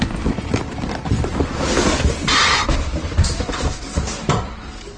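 Handling noise from a heavy tripod in its soft case being lifted and shifted out of its cardboard shipping box: scattered knocks and rustling, with a short scraping hiss about two and a half seconds in.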